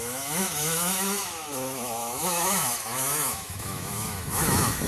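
Dirt bike engine revving up and down over and over as the rider throttles it up a steep dirt hill climb, loudest near the end.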